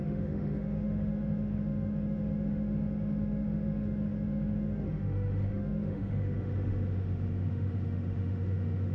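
Backhoe's diesel engine running steadily, heard from inside the cab, with a steady whine over the engine hum. A little after halfway the pitch drops slightly and the hum settles lower.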